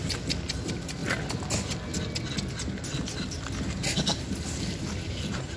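Rhesus macaques calling and moving about on grass and dry leaves, with frequent sharp clicks and rustles and a louder crackle about four seconds in, over a steady low rumble.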